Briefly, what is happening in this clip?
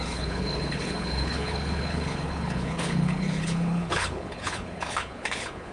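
A steel spoon scraping along a stainless-steel thali plate, with a low rumble underneath.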